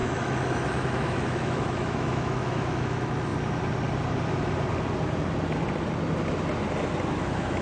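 Loaded semi-truck heard from inside the cab while driving: the diesel engine's steady low drone and road noise, unchanging throughout.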